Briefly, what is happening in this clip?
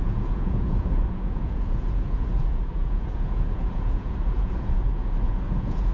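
Road and tyre noise heard inside the cabin of a Tesla electric car cruising at about 40 to 46 mph: a steady low rumble with a faint steady tone above it.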